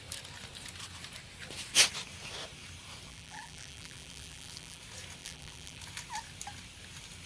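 Boston Terrier puppies giving a few brief, faint squeaks while they scramble against the playpen fence. One sharp knock comes about two seconds in.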